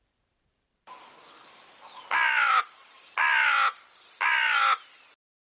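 A crow cawing three times, about a second apart, over a faint background hiss. Each caw is short and harsh and falls in pitch.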